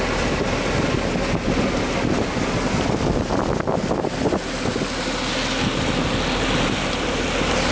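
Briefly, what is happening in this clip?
K-13 motorboat running fast under power: steady engine noise under loud rushing water and wind on the microphone, with many short knocks as the hull meets the waves.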